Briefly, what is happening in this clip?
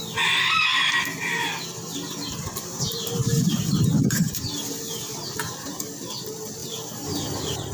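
Hot oil in a small pot sizzling as pakora batter fries.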